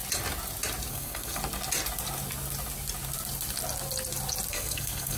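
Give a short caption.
Pork back fat deep-frying for chicharon in a wok of hot oil, sizzling and crackling with scattered sharp pops, which the cook puts down to moisture still left in the fat. A spatula stirs and turns the pieces in the oil.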